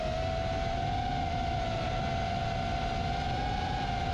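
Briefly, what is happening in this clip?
FPV quadcopter's motors and propellers whining at a steady pitch that wavers and rises a little, as the drone flies a test flight.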